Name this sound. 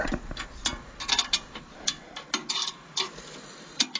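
clicking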